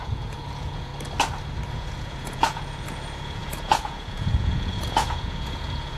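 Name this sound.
drum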